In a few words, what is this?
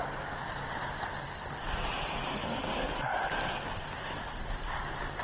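wind noise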